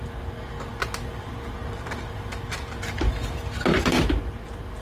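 Hard plastic drone parts, the 3DR Solo shell and the GPS mast base, being handled and fitted together: small scattered clicks, then two sharp clacks in quick succession about four seconds in.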